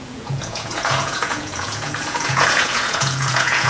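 Boiling water pouring from an electric kettle onto tomatoes in a stainless steel bowl: a steady splashing stream that starts about half a second in and grows a little louder.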